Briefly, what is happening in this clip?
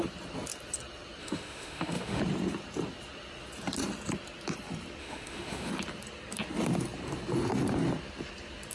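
Boulder opal pieces handled by hand: irregular clicks and knocks as the stones are turned, bumped together and set down on a hard surface, with rustling handling noise between them.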